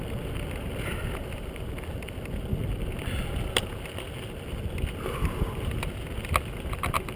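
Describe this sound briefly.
Bicycle rolling along a paved road shoulder: steady tyre and wind rumble on the camera.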